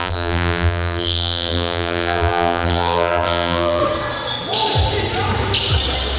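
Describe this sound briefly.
Live sound of a basketball game in a gymnasium: the ball bouncing on the hardwood court among players' voices and shouts, echoing in the large hall.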